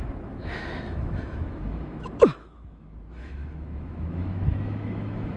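Wind rumbling on the microphone and rustling as it brushes through snow-laden evergreen branches, with one brief, loud sound about midway that drops sharply in pitch. A low, steady rumble follows in the second half.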